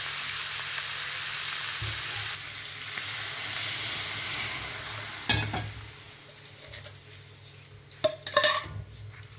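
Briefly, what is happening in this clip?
Diced meat and shrimp sizzling as they are stir-fried in an aluminium wok, the metal spatula scraping and clinking against the wok.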